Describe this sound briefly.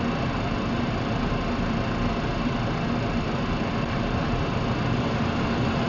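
Cockpit noise of a Boeing 737-300 taxiing: the steady hum of its CFM56 engines at idle mixed with air-conditioning fan noise.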